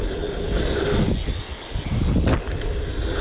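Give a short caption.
BMX riding through dirt jumps: wind rushing over the microphone and knobby tyres rolling on hard-packed dirt.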